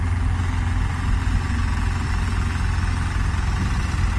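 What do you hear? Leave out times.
A heavy engine idling with a steady, deep low rumble.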